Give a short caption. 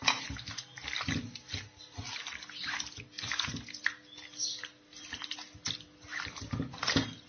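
A bare hand squishing and kneading chicken pieces through a thick wet spice marinade in a steel kadhai.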